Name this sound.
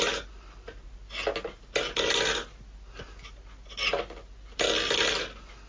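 water tap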